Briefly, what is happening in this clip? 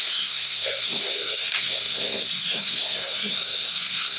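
Crumb-coated chicken fillets frying in hot oil in a pan: a steady sizzle.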